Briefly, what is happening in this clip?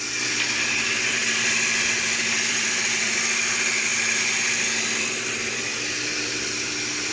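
Paper napkin making machine running, with a steady hum of several low tones under a hiss.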